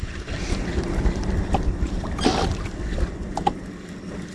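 Wind rumbling on the microphone over choppy lake water, easing about three seconds in, with small waves slapping against the boat's hull a few times.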